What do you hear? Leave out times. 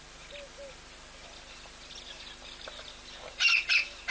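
Birds calling.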